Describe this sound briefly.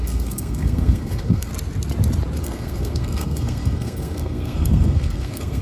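Low rumble of street noise.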